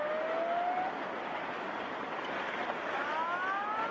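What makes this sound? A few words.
siren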